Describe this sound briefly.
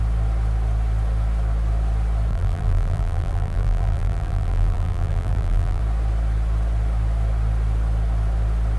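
Steady low drone held without change, with a fast beating flutter in its lowest tones and fainter steady tones above. It is made of sustained low organ tones layered with a field recording.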